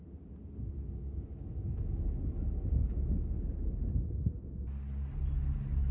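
Wind buffeting the microphone with a rumble of skis running over snow on a fast descent, growing louder. The sound changes abruptly about four and a half seconds in.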